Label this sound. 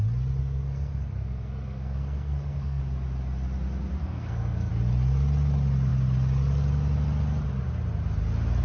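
engine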